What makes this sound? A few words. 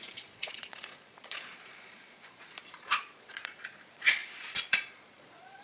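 kitten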